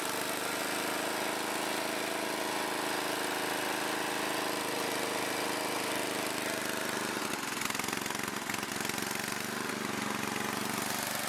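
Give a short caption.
Ariens rear-engine riding mower's 8 hp Tecumseh single-cylinder engine starting up.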